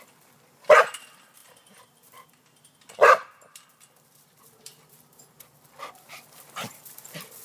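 A dog barking: two loud single barks about a second apart from two seconds, then a few fainter short barks near the end.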